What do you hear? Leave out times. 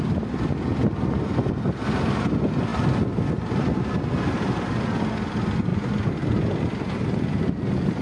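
XGMA wheel loader's diesel engine running steadily as the loader digs into and carries sand, with faint whines that rise and fall.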